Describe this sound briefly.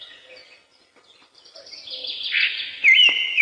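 Birdsong.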